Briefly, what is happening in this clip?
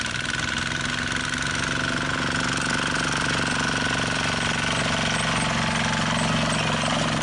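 Kubota ZT-140 single-cylinder diesel engines of two-wheel walking tractors running steadily while hauling trailers loaded with rice sacks.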